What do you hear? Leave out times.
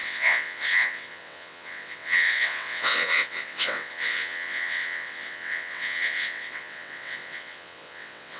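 Metal chains rattling and clinking in bursts as someone strains against them, heard as TV episode audio played through small laptop speakers and picked up by a camera.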